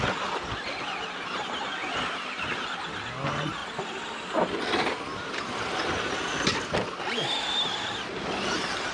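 A pack of Traxxas Slash electric RC short-course trucks, a mix of brushed and brushless motors, racing on dirt: motors and gears whine as they accelerate and tyres scrabble on the dirt, with a few sharp knocks. A steady high whine stands out for about a second late on.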